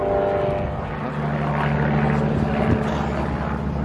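A motor engine running steadily nearby, a hum with a higher tone in the first second that gives way to a lower, stronger drone about a second in.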